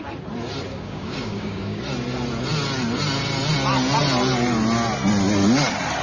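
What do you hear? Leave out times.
Dirt bike engines revving hard on a steep dirt hill climb, the pitch rising and falling again and again as the throttle is worked.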